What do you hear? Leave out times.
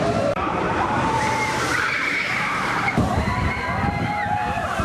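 Riders on the Krake dive coaster screaming together as the train goes over the near-vertical drop, with a rush of water noise from the coaster's splashdown.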